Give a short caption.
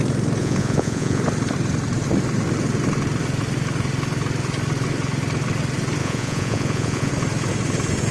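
Small motorcycle running steadily at cruising speed, with road noise and wind buffeting the microphone.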